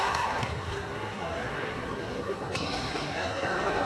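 Sounds of a basketball game on a hardwood court: sneakers squeaking sharply near the start and again near the end, with a ball bouncing between. Spectators' voices run underneath.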